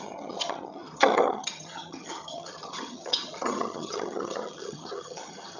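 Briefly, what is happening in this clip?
Close-miked eating sounds: chewing and wet mouth smacks with scattered clicks, and occasional clinks of a spoon and dishes on metal sizzling plates.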